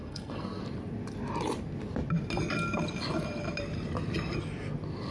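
Metal fork and spoon clinking against a bowl of noodles in broth, a few sharp clinks scattered through, some ringing briefly, with chewing in between.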